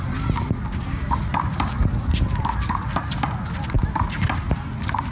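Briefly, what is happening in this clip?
Outdoor handball court sounds: sharp smacks of a rubber handball against hands, the concrete wall and the pavement, three of them much louder than the rest and well apart, over low chatter of players and onlookers.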